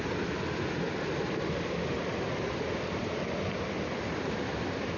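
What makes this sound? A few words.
river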